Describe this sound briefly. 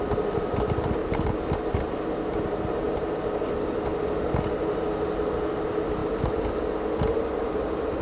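A car driving along a road, heard from inside the cabin.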